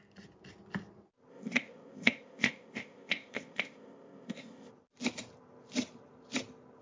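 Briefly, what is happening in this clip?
Chef's knife chopping vegetables on a wooden cutting board.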